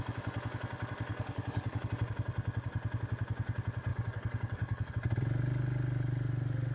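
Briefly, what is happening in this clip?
Engine of a small off-road vehicle running as it travels along a rough gravel trail, over the rumble of tyres and road noise.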